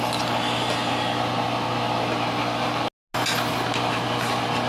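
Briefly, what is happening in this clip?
A steady machine hum made of several even tones, with a few faint light clicks of the plastic ExerSaucer base being handled.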